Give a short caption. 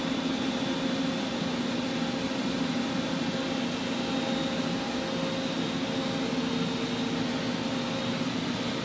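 Steady machine hum with a few faint steady tones from a powered-up Doosan Puma 480 XLM CNC lathe, not cutting.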